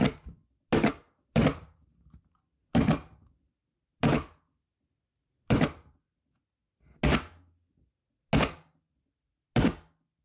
Sound effects > Objects / House appliances
An ink stamp stamping quickly.